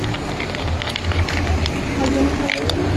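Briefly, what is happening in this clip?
A motor vehicle's engine running close by, a steady low rumble in street noise, with faint voices in the background.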